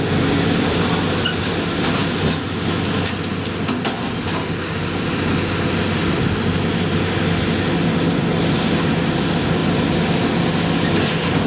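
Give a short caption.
Komatsu PC400 excavator's diesel engine running steadily under hydraulic load while its demolition shear jaws work steel beams, with high metal-on-metal squeals and clanks coming and going over the engine.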